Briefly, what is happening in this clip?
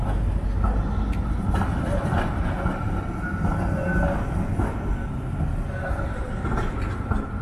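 Zurich VBZ Tram 2000 streetcar passing close by: a steady rumble of steel wheels on the street rails, with a faint whine that comes and goes and a few short clicks from the wheels.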